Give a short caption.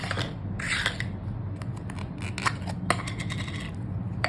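Slime with water being squished and kneaded by hand in a bowl: a string of sharp wet clicks and pops, with a few longer squelching stretches, over a faint steady hum.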